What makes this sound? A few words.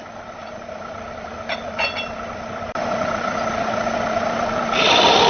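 wood lathe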